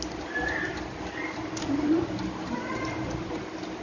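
A baby macaque sucking milk from a bottle, giving a few faint, short high squeaks, over a steady low hum.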